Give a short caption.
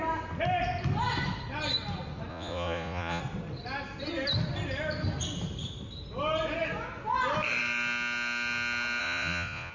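A basketball bouncing on a hardwood gym floor, with players and spectators calling out.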